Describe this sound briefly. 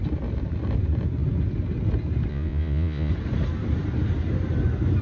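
Subway train running on the rails with a steady low rumble as another train passes close alongside.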